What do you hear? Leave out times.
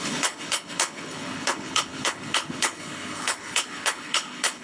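Hammer blows on red-hot disc-plough steel on an anvil during hand forging.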